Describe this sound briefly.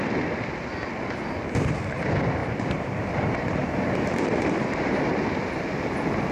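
Fireworks display with shells bursting in quick succession, many sharp bangs over a steady, loud wash of noise.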